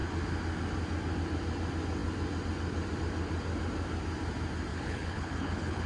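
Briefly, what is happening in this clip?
Diesel railcar idling at the platform with its doors open: a steady low drone with a fast throb, under the even hum of its onboard equipment.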